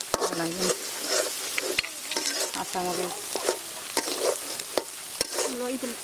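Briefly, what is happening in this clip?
A metal spatula stirring and scraping a spice paste frying in oil in an aluminium karahi, over a steady sizzle, with frequent sharp clicks and scrapes of the spatula against the pan.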